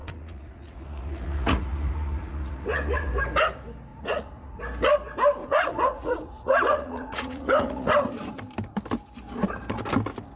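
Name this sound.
dog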